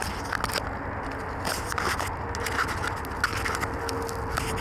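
Handling noise on the drone's onboard camera: irregular crackles, taps and scrapes of hands and puffy jacket fabric rubbing against it.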